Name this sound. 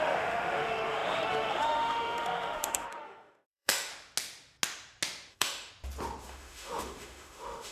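percussive hits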